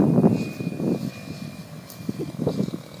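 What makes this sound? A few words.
RC plane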